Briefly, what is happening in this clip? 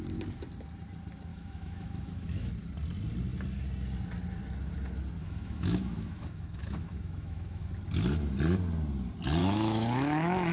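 Small off-road 4x4's engine at low revs as it crawls through deep mud, with a few knocks and scrapes.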